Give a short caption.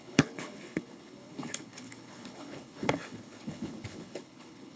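Scattered light knocks, clicks and thumps of a child moving about a small room right after setting the camera down: handling bumps near the microphone and footsteps.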